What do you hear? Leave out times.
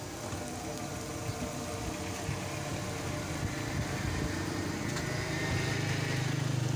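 Egg mixture sizzling on a hot flat steel griddle (tawa), with a vehicle rumbling past on the road.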